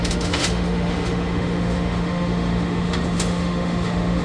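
A few short crinkles of a plastic candy wrapper being opened, a couple near the start and one about three seconds in, over a steady low hum.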